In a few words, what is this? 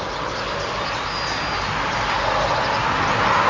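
birds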